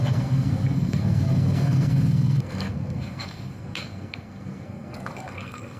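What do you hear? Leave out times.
A steel spoon scrapes and presses besan-and-yogurt batter through a plastic mesh sieve while the thinned batter drips and trickles into the pot below.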